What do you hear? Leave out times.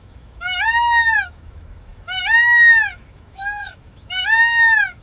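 Cattle mooing: four long, deep calls.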